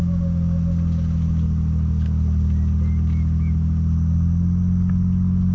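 Engine of a side-by-side utility vehicle running steadily with a low, even hum as it drives slowly. A few faint, short high chirps come through about three seconds in.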